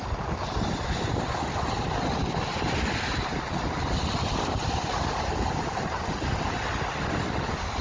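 Sea surf: waves breaking offshore and foam washing up a sandy beach in a steady wash. Wind buffets the microphone throughout as an irregular low rumble.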